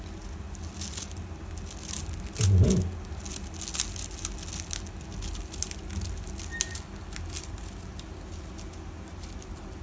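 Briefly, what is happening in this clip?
Budgerigar chewing and tearing at a bundle of dried grass and rope fibres on its perch: faint, dry crackles and ticks in irregular clusters.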